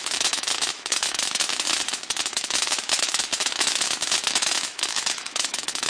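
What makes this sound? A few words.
firework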